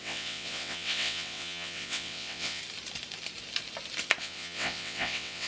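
Turkey bacon frying on a nonstick griddle pan: steady sizzling with scattered crackles, and a few sharper clicks near the end.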